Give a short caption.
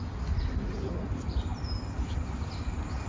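Small birds chirping in short, repeated calls over a steady low outdoor rumble.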